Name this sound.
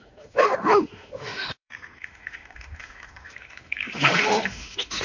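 dog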